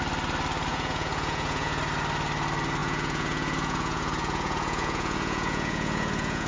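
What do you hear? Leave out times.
A công nông two-wheel tractor's single-cylinder diesel engine running hard and steadily while its drive wheels spin and dig in deep mud, the machine stuck.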